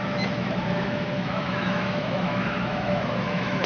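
Steady hum of a large indoor hall with faint voices, then one sharp clack of a longsword strike near the end, as the fencers' exchange lands a hit.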